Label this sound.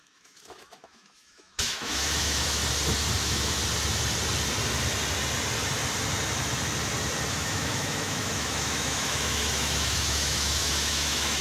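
pressure washer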